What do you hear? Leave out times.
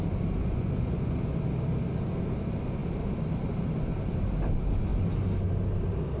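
Otokar Kent C city bus driving, heard from inside the passenger cabin: a steady low rumble of engine and road noise, with a couple of faint clicks.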